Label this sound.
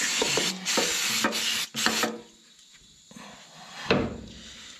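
spray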